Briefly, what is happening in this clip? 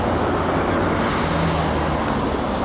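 Steady city street traffic noise.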